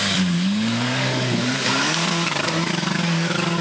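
Modified Suzuki Samurai off-road trial vehicle's engine revving under load on a muddy slope: the revs dip and rise in the first two seconds, then hold steady before falling off at the end.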